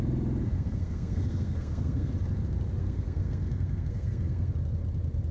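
Quad (ATV) engine running under the rider, easing off about half a second in from a higher, even note to a lower, rougher steady run.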